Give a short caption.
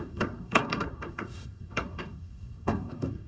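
Allen wrench clicking against the brass service valve of a heat pump's refrigerant lineset as it is seated and turned, a string of irregular light clicks. The valve is being opened to release the refrigerant from the outdoor unit into the lines.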